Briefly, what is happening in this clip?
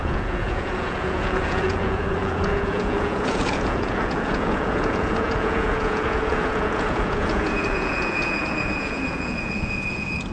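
E-bike riding at speed: steady wind rush over the microphone and tyre noise, with the electric motor's whine slowly rising in pitch as the bike gathers speed.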